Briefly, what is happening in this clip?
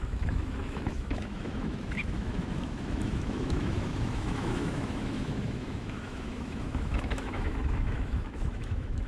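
Mountain bike descending a dirt trail: tyres rolling and rumbling over the ground with wind rushing over the camera microphone, and a few sharp clicks and knocks from the bike over the bumps.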